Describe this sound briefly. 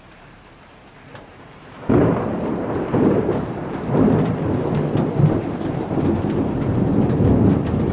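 Thunder.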